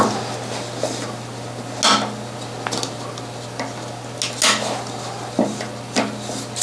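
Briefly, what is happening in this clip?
Light metallic clicks and clinks from handling the opened Model 1892 revolver and its exposed lockwork: about half a dozen sharp clicks at irregular intervals, with softer rattles between them.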